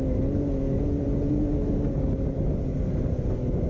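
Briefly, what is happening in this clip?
Can-Am Maverick X3 Turbo RR's turbocharged three-cylinder engine running under way on a dirt trail, heard from on board over heavy low rumble.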